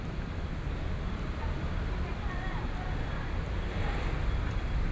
Walking in the street, Traffic Sound, Through a variety of different shops, Binaural recordings, Zoom H4n+ Soundman OKM II
Zhongshan District, Taipei City, Taiwan, 6 February 2014, ~14:00